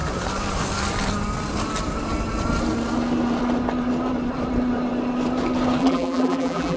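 Aventon Aventure fat-tire e-bike's rear hub motor whining under pedal assist, its pitch stepping up about two and a half seconds in as the bike gathers speed. Under it runs a steady noise of fat tyres rolling over snow and wind on the microphone.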